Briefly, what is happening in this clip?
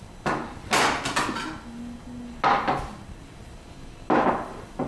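Ceramic plates set down on a wooden table, a few separate clatters.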